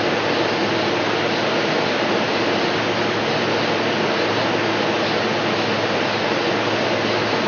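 Window air conditioner running: a steady rush of air from its fan over a low compressor hum. The compressor is drawing in R-134a refrigerant from a can, and the unit is cooling.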